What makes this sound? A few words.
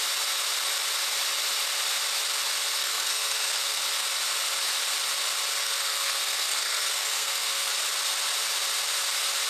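bandsaw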